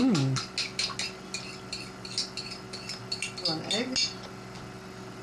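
Light clicks and clinks of kitchenware at a stainless steel mixing bowl while an egg goes into ground beef, with one sharper click about four seconds in.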